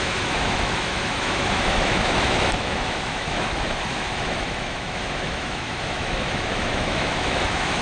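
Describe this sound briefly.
Steady rush of wind over the onboard camera's microphone of a Wing Dragon FPV plane in flight, with the plane's motor and propeller humming faintly and steadily underneath.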